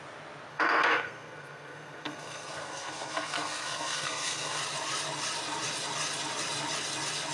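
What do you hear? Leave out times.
Wire balloon whisk beating thin crepe batter in a stainless steel bowl: a steady, fast scraping rattle of the wires against the metal.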